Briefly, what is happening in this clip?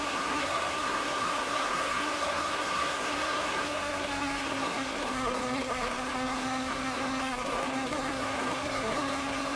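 Motorcycle engine running at cruising speed.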